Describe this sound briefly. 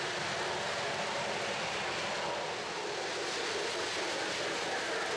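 O-gauge model freight train running past on three-rail track.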